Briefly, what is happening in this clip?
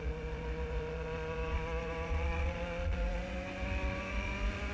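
Motorcycle engine running under way, heard from the bike itself.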